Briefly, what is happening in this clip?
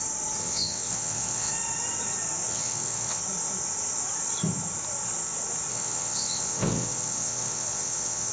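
Steady, high-pitched shrilling of cicadas in a summer chorus, with short high chirps scattered over it.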